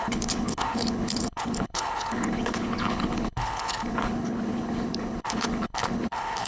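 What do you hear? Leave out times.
Small metal watch parts and a steel link bracelet clinking and jangling against a stainless steel wire-mesh basket as they are handled and set into it: irregular sharp clicks and rattles.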